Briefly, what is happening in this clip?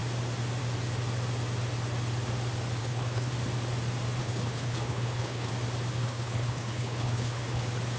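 Steady hiss of static with a constant low hum from a live nest cam's microphone.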